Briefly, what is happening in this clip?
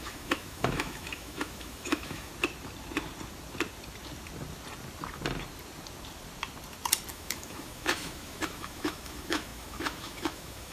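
Close-up chewing of crisp mango slices.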